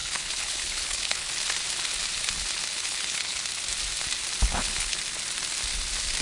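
Beef burger patties and Texas toast sizzling on a hot flat-top gas griddle: a steady frying hiss full of fine crackles, with one sharper pop about four and a half seconds in.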